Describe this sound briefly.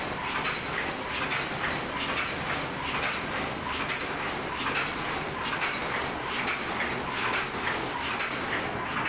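Open-cam fully automatic paper cup making machine running, a steady, even clatter of many quick mechanical knocks.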